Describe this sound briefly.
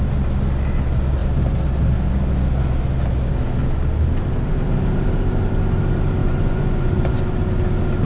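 Heavy rigid truck's diesel engine running steadily while driving, heard from inside the cab, mixed with road noise.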